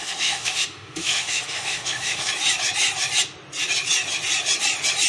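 Wire whisk scraping rapidly around the bottom of a non-stick frying pan, beating milk powder into milk, with two brief pauses about one second and three and a half seconds in.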